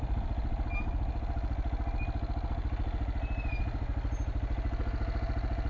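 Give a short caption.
Dirt bike engine running at low speed with a rapid, even pulse as the bike rolls along.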